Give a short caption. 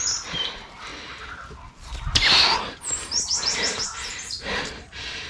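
Small birds chirping.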